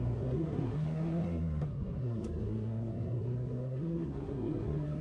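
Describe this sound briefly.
A 1966 VW Type 3's 1776 air-cooled flat-four pulling through a new performance header, J-tubes and muffler, heard from inside the cabin while driving.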